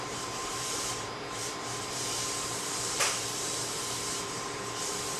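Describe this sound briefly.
Onboard sound of a JR East 205 series 600 subseries electric commuter train: a steady hum with a few steady tones.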